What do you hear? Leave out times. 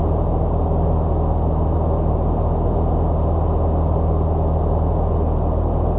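Citabria 7ECA's four-cylinder Lycoming engine and propeller running at a steady power in flight, a constant muffled drone heard through the headset intercom feed.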